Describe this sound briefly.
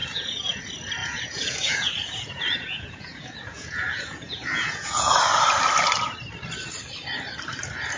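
Splashing and sloshing in shallow water among reeds as hands grab a snakehead fish, in several noisy bouts.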